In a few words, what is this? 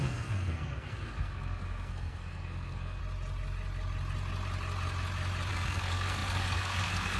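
diesel engine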